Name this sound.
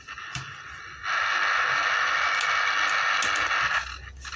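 radio static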